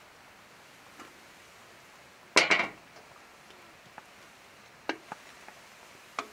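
Cookware and utensils clinking: a loud clatter about two and a half seconds in, then a few single sharp clinks, over a faint steady hiss.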